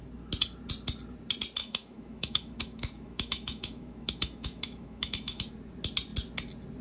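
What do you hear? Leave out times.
3D-printed plastic SnapBack haptic fidget snapped over and over through its detent positions while cupped in the hand, giving loud pops.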